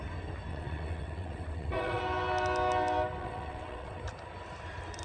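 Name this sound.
train horn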